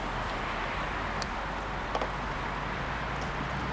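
Steady traffic and machinery noise with a low hum underneath, and a few faint clicks.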